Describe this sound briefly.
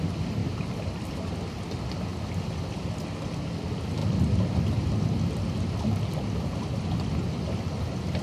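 Steady rain falling.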